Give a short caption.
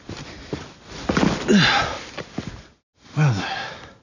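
A person breathing hard, with several loud sighing breaths, some of them voiced and falling in pitch, broken by short silent gaps.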